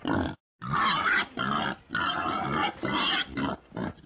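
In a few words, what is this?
pig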